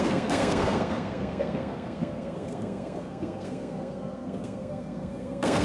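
Aerial fireworks shells bursting overhead: two loud booms about half a second apart near the start, each rumbling away, a few faint crackles, then another loud boom near the end.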